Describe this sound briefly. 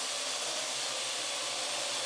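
Parrot AR.Drone quadcopter's four electric rotors whirring steadily as it hovers and flies close by.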